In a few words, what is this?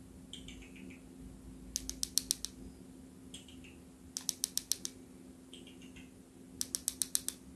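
cockatiel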